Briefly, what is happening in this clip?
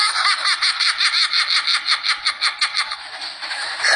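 Men doing exaggerated 'evil laughs'.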